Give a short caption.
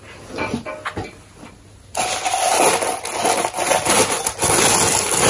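Cardboard box being opened and handled.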